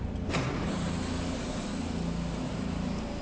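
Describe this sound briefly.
Stockholm metro C6 train running with a steady low rumble.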